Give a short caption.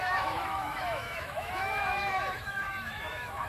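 Crowd of spectators shouting and cheering, many voices overlapping and calling out encouragement to runners going by.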